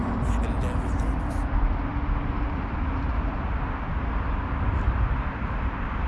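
Steady, even rumble of distant road traffic carrying across open ground, with no distinct single vehicle standing out.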